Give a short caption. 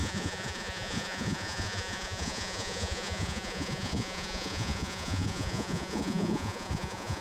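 Boeing 717's two rear-mounted Rolls-Royce BR715 turbofans spooling up to takeoff thrust.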